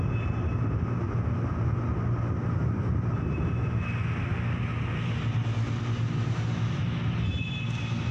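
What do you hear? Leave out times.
Steady engine and road noise of a motorcycle riding through a road tunnel.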